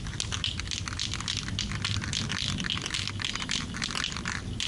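Rapid, irregular clicking rattle of the mixing ball inside a Rust-Oleum Rust Reformer spray can as it is shaken, several clicks a second, over a low steady wind rumble.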